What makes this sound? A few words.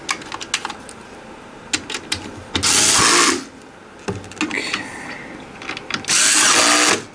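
cordless drill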